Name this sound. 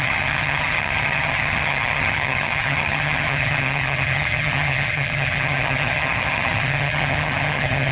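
airplane engine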